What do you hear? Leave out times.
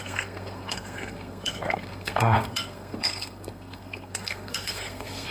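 Metal spoon clinking and scraping against a bowl as it cuts into a large meatball, many short sharp clinks.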